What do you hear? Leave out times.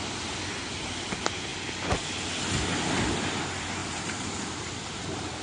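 Small waves breaking and washing onto a sandy shore, a steady surf wash, with wind on the microphone and a couple of brief knocks.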